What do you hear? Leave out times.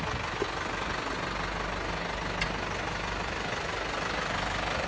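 An engine running steadily.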